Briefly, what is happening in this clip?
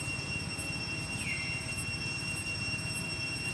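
Outdoor ambience: a steady high-pitched insect drone.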